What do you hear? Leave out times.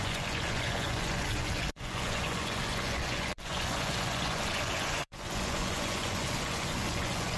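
Oil and spice masala sizzling as they fry in a steel pan.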